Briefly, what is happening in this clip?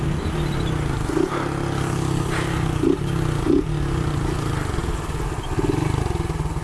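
Honda CG 160 Start's single-cylinder four-stroke engine running at low revs through an open tin aftermarket exhaust with no air filter, pulsing unevenly as the bike rolls slowly.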